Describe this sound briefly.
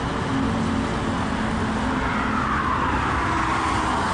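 Road traffic: cars passing one after another on an open road, tyre and engine noise swelling and fading several times.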